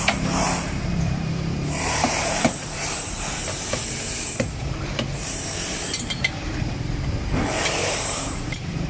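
Hands pressing and rubbing dough across a flour-dusted board: several soft swishing rubs of about a second each, with a few light taps, over a steady background hiss.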